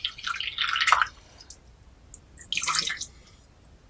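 Water splashing and dripping over a Yixing clay teapot onto its metal tray, in a spell of about a second at the start and a shorter one about three seconds in.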